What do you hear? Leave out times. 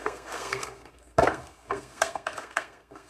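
Cardboard packaging box being opened and a plastic packaging tray slid out and handled: irregular rustles, scrapes and light knocks.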